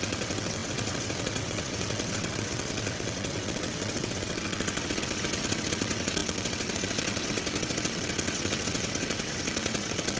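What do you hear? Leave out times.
Small two-stroke brush cutter engines running at idle.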